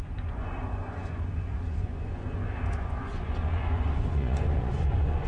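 Steady low drone of an engine, with a few held tones above it, growing louder toward the end, over a few faint small clicks.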